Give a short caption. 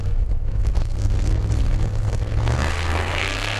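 Engine of a Willys CJ5 Formula Offroad jeep working under load on a steep climb.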